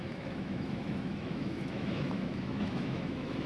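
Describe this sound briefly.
Steady low rumbling noise from a handheld camera carried along on a walk, with a few faint ticks.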